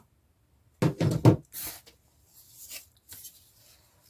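Picture frames handled on a tabletop: a quick cluster of knocks about a second in as a frame is set down, followed by quieter sliding and handling noises.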